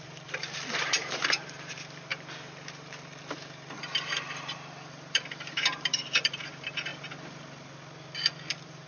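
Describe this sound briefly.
Hand ratchet clicking in repeated short runs, with metal clinks, as it turns the screw of a C-frame ball joint press that is pushing a new ball joint down into a Toyota Tacoma's steering knuckle. A steady low engine hum runs underneath.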